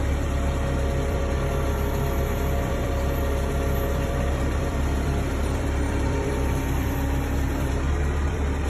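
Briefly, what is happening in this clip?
Bucket truck's engine running steadily, a constant low hum that drives the aerial lift.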